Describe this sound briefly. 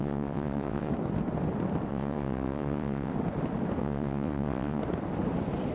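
F1 tunnel-hull racing powerboat running at speed.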